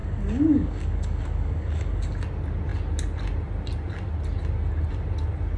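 Close-up eating sounds: scattered sharp wet clicks of chewing and lip smacks from a mouthful of cha-om omelette and rice, with a short hummed 'mm' about half a second in. A low steady hum runs underneath.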